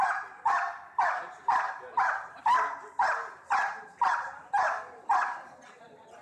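A 16-month-old dog on a leash barking hard and steadily, about two barks a second, a dozen in all, then stopping near the end. This is agitation barking at a decoy waving a bite suit during bite-work training.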